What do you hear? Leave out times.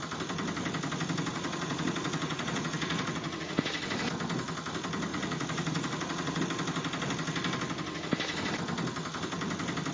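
A small engine running with a fast, steady rattle.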